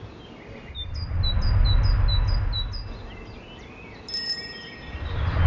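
Road traffic crossing an old stone bridge: two passing cars, each a low rumble that swells and fades, the second building near the end. A small bird calls in quick, even, repeated notes over the first pass, and a short bright ringing tone sounds about three and a half seconds in.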